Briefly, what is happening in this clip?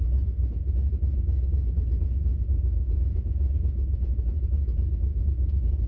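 Cammed 351 Windsor V8 in a Fox-body Mustang idling, heard from inside the cabin: a loud, steady low rumble with no revving.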